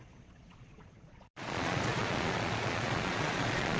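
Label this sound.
water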